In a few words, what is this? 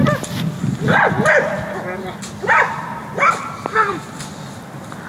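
dog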